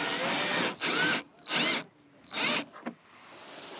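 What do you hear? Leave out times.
DeWalt cordless drill running under load into a plastic nest box on OSB board.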